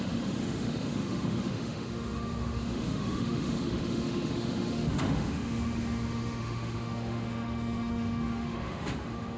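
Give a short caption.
Hydraulic metal baler's power unit running with a steady mechanical hum.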